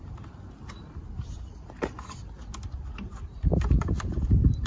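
Small plastic clicks and taps as a side repeater lens is handled and pushed into a plastic wing mirror casing. An irregular low rumble joins about two-thirds of the way in.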